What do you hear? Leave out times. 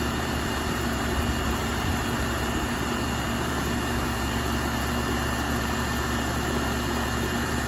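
2001 York central air conditioner's outdoor condensing unit running: the condenser fan turning and the compressor running, a steady hum with a low drone underneath.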